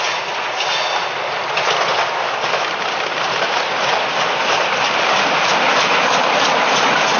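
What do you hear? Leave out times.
Steam locomotive hauling a short train of vintage coaches approaching and getting steadily louder.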